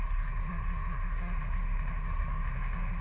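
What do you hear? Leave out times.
Tow truck's engine idling steadily, heard from a camera mounted on its hood.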